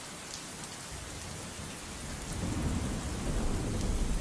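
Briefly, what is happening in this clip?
Steady rain falling.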